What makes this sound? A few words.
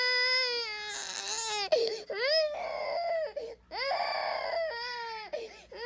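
toddler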